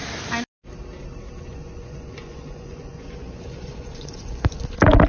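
A thin stream of water pouring and running steadily, faint and even. A sudden loud rush of noise comes in near the end.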